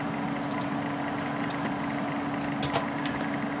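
A few short clicks of a computer mouse or keyboard being worked, a pair in the middle and a slightly louder pair near the end, over a steady low hum.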